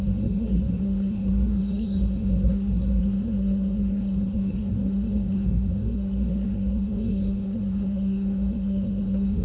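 A steady low hum, one held tone that never changes, over a faint low rumble: room tone with no speech.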